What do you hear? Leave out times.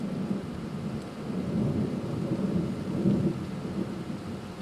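Thunder rumbling low and continuously in a thunderstorm, swelling and fading several times, with rain in the background.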